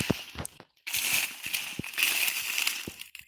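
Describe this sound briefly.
Footsteps through grass with small sharp clicks.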